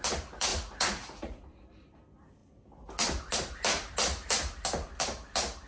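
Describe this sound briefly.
Skipping rope on a hard floor.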